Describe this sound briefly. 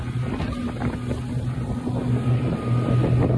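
Speedboat's outboard motor running at speed with a steady drone, over wind buffeting the microphone and the rush of water.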